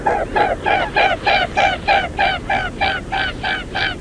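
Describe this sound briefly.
A swan calling.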